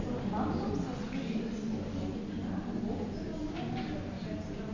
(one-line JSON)
{"title": "Hof van Busleyden, Mechelen, België - It almost seemed a lily", "date": "2019-02-02 15:13:00", "description": "[Zoom H4n Pro] Berlinde De Bruyckere exposition in the cellar of Hof van Busleyden museum.", "latitude": "51.03", "longitude": "4.48", "altitude": "6", "timezone": "Europe/Brussels"}